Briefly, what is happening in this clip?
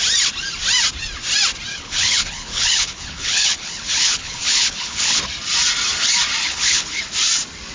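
A carbon fishing pole being shipped out hand over hand, its sections rubbing and squeaking as they slide through the hands.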